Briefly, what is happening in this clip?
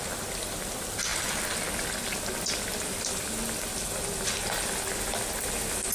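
Moong dal pakora batter deep-frying in hot oil in a kadai.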